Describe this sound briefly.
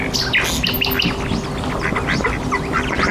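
Ducks calling among chirping birds, with many short, high calls scattered throughout.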